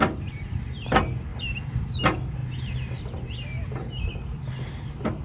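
Sharp clacks of a skateboard against concrete, five in all at uneven gaps of about a second, over a steady low rumble, with birds chirping in the middle.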